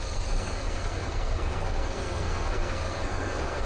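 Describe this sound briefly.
Hydraulic excavators' diesel engines running under load with a steady rumble.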